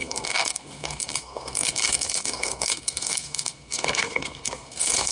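Thin clear plastic wrap being torn and peeled off a plastic blind-box toy egg, with irregular crinkles and small crackling clicks.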